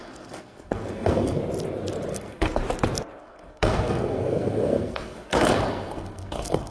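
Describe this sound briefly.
Skateboard wheels rolling on a mini ramp, with sharp smacks of the board dropping in and striking the ramp. There are two rides.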